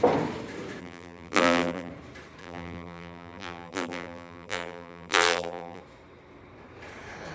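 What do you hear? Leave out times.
Metal partition gates of a livestock truck's steel box body being moved and latched: a series of sharp metal clanks and bangs, about eight, irregularly spaced, each ringing briefly in the hollow steel compartment.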